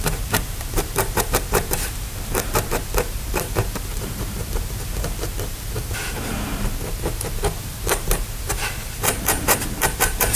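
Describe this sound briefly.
Steel mapping-pen nib scratching on paper in short quick strokes as fine ink lines are drawn.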